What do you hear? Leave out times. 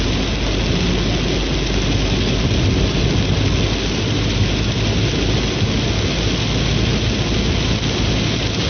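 Heavy rain drumming on a Mahindra Scorpio SUV's roof and windscreen, heard from inside the cabin as a steady rush, mixed with the vehicle running and its tyres on the wet road.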